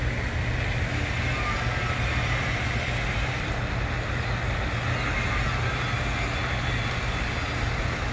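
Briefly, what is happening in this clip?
Wind buffeting the phone's microphone as a steady low rumble, over a constant outdoor hiss.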